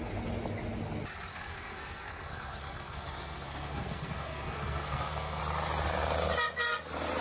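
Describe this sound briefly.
A vehicle engine running steadily.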